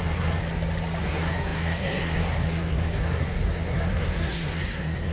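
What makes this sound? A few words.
ocean waves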